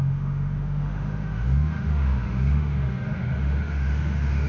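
Toyota Verossa JZX110's turbocharged 1JZ straight-six running at low revs, heard from inside the cabin while the car rolls slowly. Its low drone shifts in pitch a couple of times.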